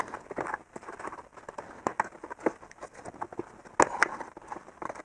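Plastic BMW kidney grille and its clips clicking, knocking and rattling as a gloved hand works them free from the bumper, with two sharper clicks about four seconds in.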